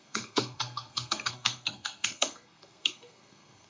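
Typing on a computer keyboard while entering a sudo password: a quick run of about a dozen keystrokes over two seconds, then one more keystroke about three seconds in.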